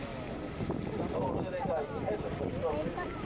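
People talking indistinctly, with wind buffeting the microphone.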